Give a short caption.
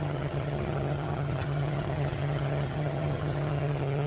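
Sonalika tractor's diesel engine working hard under a heavy pull.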